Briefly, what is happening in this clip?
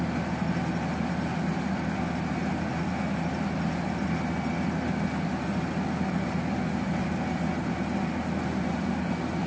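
Heavy diesel engine of a wheeled runway-repair machine running steadily.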